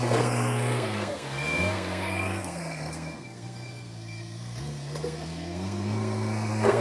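Backhoe engine running, its pitch dropping and rising a few times as it is throttled down and back up.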